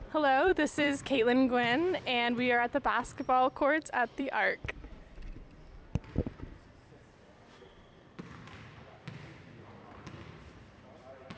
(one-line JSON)
{"title": "ARC basketball court, Queens University - ARC Basketball Court", "date": "2018-03-20 14:55:00", "description": "Please refer to the audio file for names of the location and the recordist. This soundscape recording is part of a project by members of Geography 101 at Queen’s University.", "latitude": "44.23", "longitude": "-76.49", "altitude": "92", "timezone": "America/Toronto"}